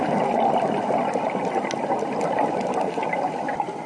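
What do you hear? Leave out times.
Scuba diver breathing through a regulator, heard underwater through the camera housing.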